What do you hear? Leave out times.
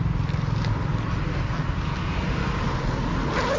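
Steady low rumble of road traffic.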